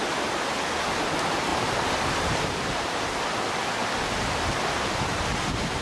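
Whitewater rapids of a canoe slalom course rushing steadily.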